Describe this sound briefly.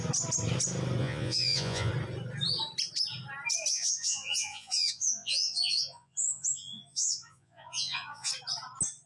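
A kolibri ninja (konin) sunbird calling.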